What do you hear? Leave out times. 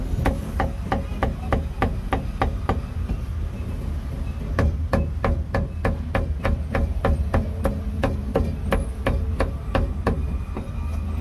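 Cleaver chopping roast meat on a chopping block.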